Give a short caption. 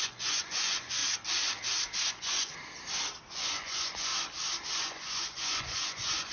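A hand brush scrubbing the fins of an air-conditioner condenser coil, dry-brushing caked dirt off them.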